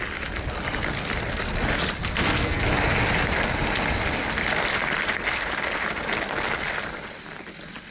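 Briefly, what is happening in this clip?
Wind rushing and buffeting over an action camera's microphone.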